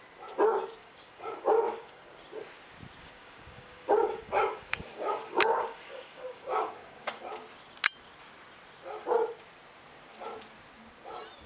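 A dog barking repeatedly, short barks coming singly or in quick pairs with pauses between them, and a sharp knock or two in between.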